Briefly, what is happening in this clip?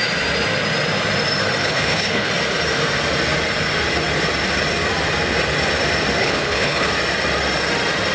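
de Havilland Canada DHC-6 Twin Otter's Pratt & Whitney PT6A turboprops starting up.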